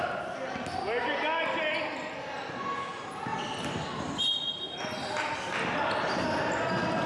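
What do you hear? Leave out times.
A basketball being dribbled and bounced on a hardwood gym floor among many indistinct voices of players and spectators, echoing in a large hall.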